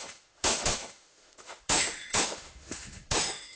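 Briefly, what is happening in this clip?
Semi-automatic pistol fired rapidly in quick pairs and short strings during a practical-shooting stage, with some hits ringing on steel plates. Rustling and footfall noise from the shooter moving fill the gaps between strings.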